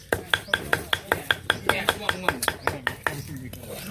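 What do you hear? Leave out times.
Kitchen knife chopping spring onions on a wooden chopping block cut from a tree trunk.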